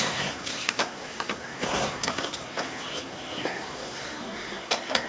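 Scattered clinks and knocks of bowls on a serving tray as it is carried and set down, with a pair of sharper knocks near the end.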